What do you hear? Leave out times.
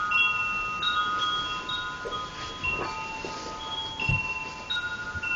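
Chimes ringing: clear high notes struck one after another, each ringing on and fading slowly so that several overlap.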